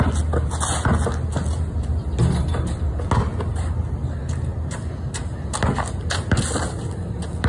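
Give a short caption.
Basketball bouncing on a concrete driveway: single sharp bounces at uneven intervals, over a steady low hum.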